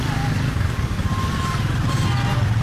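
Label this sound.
vehicle traffic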